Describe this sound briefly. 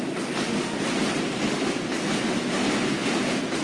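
An R143 subway train pulling out on elevated track.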